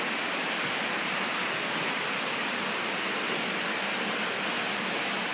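A steady, even rushing hiss, with no breaks or changes, like running water or an air blower.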